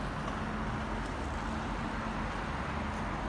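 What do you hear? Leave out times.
Road traffic on a busy city street: passing cars, vans and buses make a steady rumble of engines and tyres.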